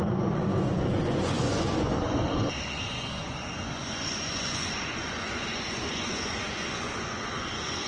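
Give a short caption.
Panavia Tornado's twin RB199 jet engines.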